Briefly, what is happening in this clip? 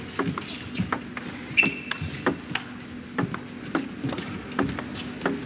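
A long table tennis rally.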